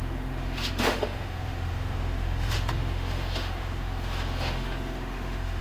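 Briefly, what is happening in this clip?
Fishing boat's engine running with a steady low drone, with occasional knocks and clatter of ice and the lid of a cooler box being handled.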